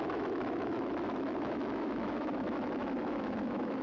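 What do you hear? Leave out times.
Soyuz-U rocket's engines at liftoff.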